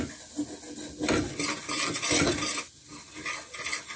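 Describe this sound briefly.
A metal spoon clinks and scrapes against a stainless steel pot.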